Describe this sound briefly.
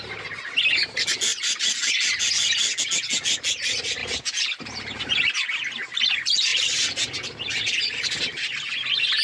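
A flock of budgerigars chattering continuously, a dense mix of many overlapping chirps, warbles and short calls.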